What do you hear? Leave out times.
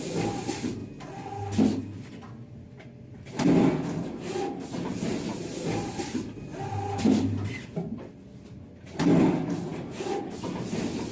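WIRESTAR PB-580S automatic calendar punching and wire-binding machine running through its work cycles.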